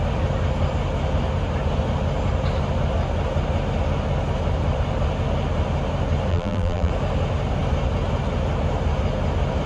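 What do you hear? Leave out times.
Heritage NSW 44 class Alco diesel-electric locomotive approaching slowly, its engine running steadily.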